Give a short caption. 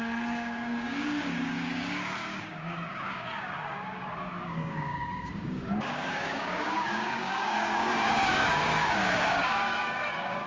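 BMW E46 drift car with a G-Power supercharged 4.0-litre S65 V8 drifting: the engine revs rise and fall again and again through the slides while the rear tyres squeal and skid several times.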